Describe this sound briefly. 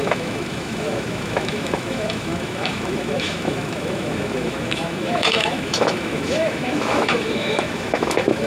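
A single sharp crack as a batter swings at a baseball pitch.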